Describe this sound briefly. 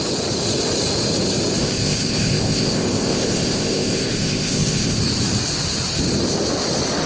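Steady rushing noise of a fast zipline ride: wind buffeting the microphone mixed with the trolley's wheels whirring along the cable, with a constant high hiss over a rumble that swells and eases.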